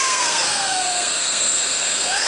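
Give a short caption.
Rowenta X-Force 11.60 cordless stick vacuum switched on after a few small handling clicks.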